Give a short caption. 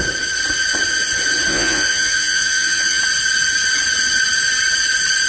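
Cicadas droning steadily in a high-pitched buzz.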